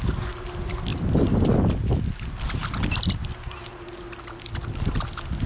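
Brown-headed cowbirds pecking and scrabbling in seed on a wooden tray feeder right beside the microphone: a dense run of taps and scratches. A short high bird call comes about three seconds in.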